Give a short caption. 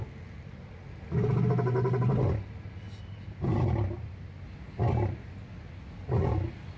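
Male white lion roaring in a full bout.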